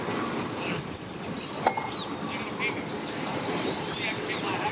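Steady hum of a boat engine idling at the dock, with birds chirping in short quick runs about three seconds in and again near the end, and one sharp click about two seconds in.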